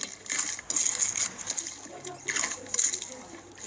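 Slime mixed with foam beads being pressed and squished by hand, giving irregular crackly, crunchy bursts that fade near the end.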